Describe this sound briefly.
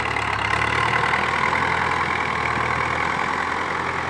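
Farm tractor's diesel engine running while it grades freshly dug soil with a front dozer blade, pulling a disc plough behind. The engine note swells and eases as it works.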